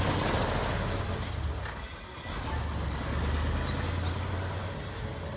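Cement mixer truck's engine running, a loud, deep, steady rumble that eases slightly about one and a half seconds in.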